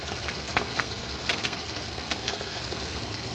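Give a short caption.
Sweet-and-sour sauce bubbling and sizzling in a wok around fried tilapia. A metal spatula scrapes and taps the pan a few times.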